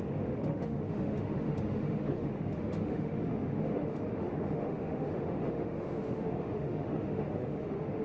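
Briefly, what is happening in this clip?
JR Kyushu KiHa 185 series diesel railcar under way, heard inside the passenger cabin: a steady diesel engine drone and wheel-on-rail rumble with a few faint clicks.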